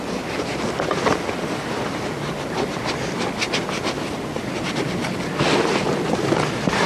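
Handling of a leather axe sheath as its strap is worked loose: a few sharp clicks about a second in, light ticks and leather rubbing, then a louder rustle of jacket fabric and leather near the end.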